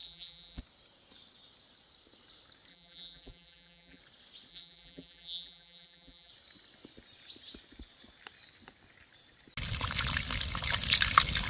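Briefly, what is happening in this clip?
Open wood fire crackling and hissing.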